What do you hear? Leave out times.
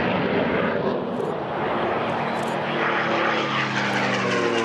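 Twin-engine F/A-18 fighter jet flying past loudly.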